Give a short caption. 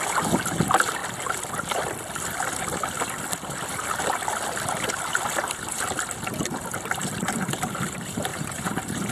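Water rushing and gurgling along the hull of a small sailing dinghy under way.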